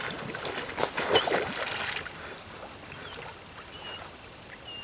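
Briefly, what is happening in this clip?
Labrador retriever swimming out to a downed duck.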